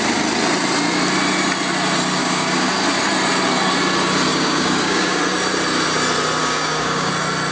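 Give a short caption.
Vermeer SC252 stump grinder running steadily under load, its carbide-toothed cutter wheel grinding tree roots and soil into chips.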